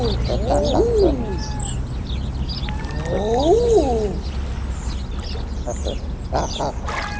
Seahouses, UK - eider ducks ...
Seahouses harbour ... eider ducks calling ... calls from ... herring gulls ... house sparrow ... starling ... black-headed gull ... background noise ... LS 11 integral mics ...
15 November